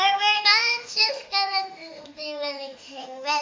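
A young girl singing a tune in short phrases, with drawn-out high notes.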